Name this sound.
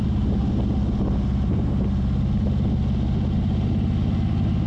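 motorcycle engine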